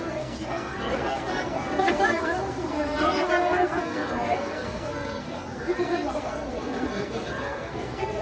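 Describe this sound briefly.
Crowd chatter: many people talking over one another, with no single clear voice.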